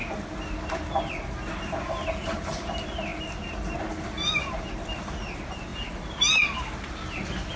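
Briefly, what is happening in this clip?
Chicks peeping rapidly in quick, thin, falling chirps.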